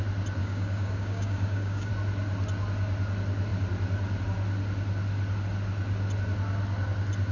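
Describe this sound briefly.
A steady low hum, even in level throughout, with faint light ticks now and then.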